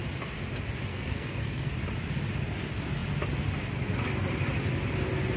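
Street traffic with motorbike engines running steadily, growing louder toward the end as one passes close by. A few light clinks of a metal spatula against a frying pan.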